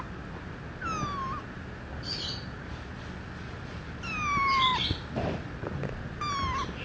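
Maine Coon kitten mewing four times: thin, high-pitched mews that fall in pitch, the third one the longest.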